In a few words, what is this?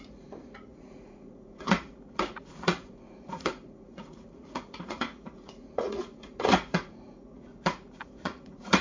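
food processor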